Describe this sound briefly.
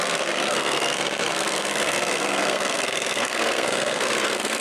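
Stock altered garden tractor engine running hard under load as it pulls a 1000 lb-class weight sled, its pitch sagging and rising again as the load changes.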